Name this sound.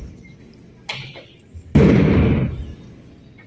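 bang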